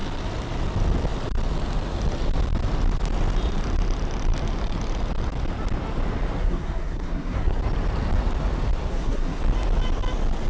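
Loud wind rush and road noise from riding along a busy city road, with a rough low rumble of wind buffeting the microphone and the hum of motorcycle and car traffic beneath.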